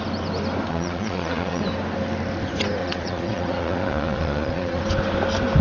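Hand blade shears clipping a sheep's fleece, with a few sharp snips, over a steady low hum and small birds chirping.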